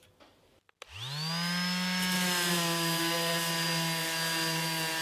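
Electric orbital sheet sander starting up about half a second in, its motor whine rising quickly to a steady running pitch, with the hiss of the pad sanding paint off a steel case. A faint clatter of a small meter being set down comes just before.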